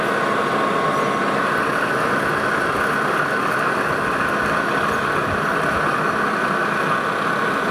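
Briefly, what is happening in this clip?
Metal lathe running steadily while a tailstock twist drill cuts into a spinning metal disc, opening a half-inch pilot hole up to 7/8 inch.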